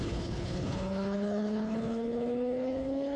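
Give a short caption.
Triumph Daytona 675R's inline three-cylinder engine pulling hard under acceleration, its pitch climbing steadily.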